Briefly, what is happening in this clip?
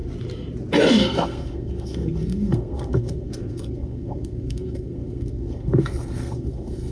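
Small pistol parts being handled and clicked together on a mat: light clicks and rustling.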